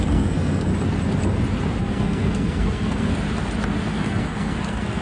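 Car engine and tyre noise heard from inside the moving car's cabin: a steady low drone.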